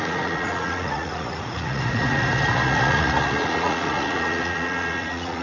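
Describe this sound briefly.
Carnival ride machinery running.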